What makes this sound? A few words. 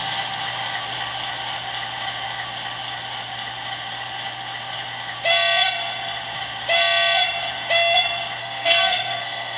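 model train horn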